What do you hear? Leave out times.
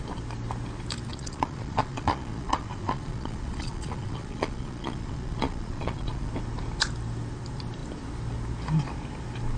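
Close-miked chewing and eating: a person eating haneeth roast meat and kabsa rice by hand.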